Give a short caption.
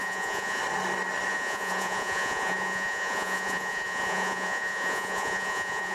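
Värnamo metal shaper running steadily while planing a steel part, its drive making a constant high whine with a faint regular pulse underneath.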